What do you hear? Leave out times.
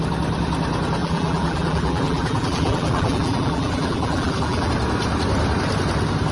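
Walk-behind power tiller's single-cylinder diesel engine running loudly with a fast, steady chugging.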